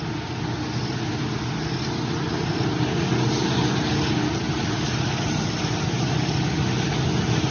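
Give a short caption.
A GE U20C diesel-electric locomotive (Pakistan Railways ZCU-20 class) approaches hauling a passenger train, its engine running and growing steadily louder throughout.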